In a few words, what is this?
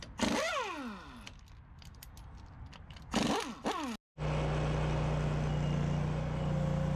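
truck engine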